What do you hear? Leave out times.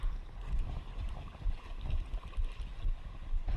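Gusty wind rumbling and buffeting on the camera microphone, loud and uneven, over the wash of river current flowing around the wading angler.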